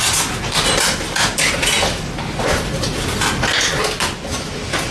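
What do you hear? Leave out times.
Irregular metallic clinks and knocks as the SKIL table saw and its folding metal stand are handled and shifted on a wooden floor.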